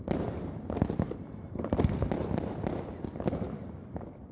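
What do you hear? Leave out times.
Many fireworks going off at once.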